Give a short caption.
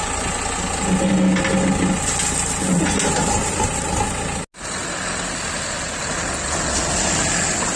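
JCB 3DX backhoe loader's diesel engine running, its pitch rising and falling as it works, with a few sharp clanks.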